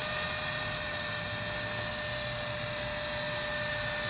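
Mono-Phan 8 thrust-vectoring nano drone's electric motor running in flight: a steady hum with a high whine over it, whose pitch shifts slightly about a second in.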